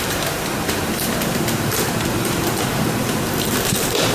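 Light clicks and taps of a curved computer monitor's plastic panel and parts being handled on a desk, with two sharper knocks near the end.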